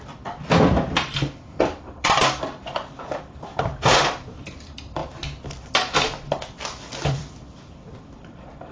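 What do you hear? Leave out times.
Hands unpacking a box of hockey cards: irregular knocks, clicks, scrapes and rustles of cardboard, wrapping and a metal tin and its lid being handled and opened.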